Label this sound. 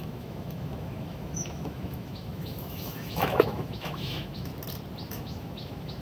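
bird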